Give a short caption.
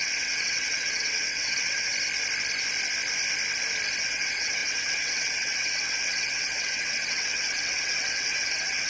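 Steady night-time chorus of frogs and insects: an unbroken high trilling in two pitch bands, with no pauses or single calls standing out.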